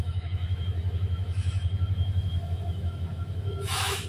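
Coal train's diesel locomotive approaching slowly, its engine running with a steady, deep pulsing rumble. A short hiss breaks in about four seconds in.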